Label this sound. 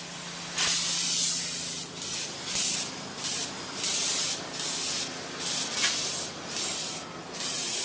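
spray gun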